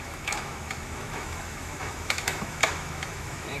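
A few light clicks and knocks of hard plastic pipe sections being handled and fitted together, over a steady low hum.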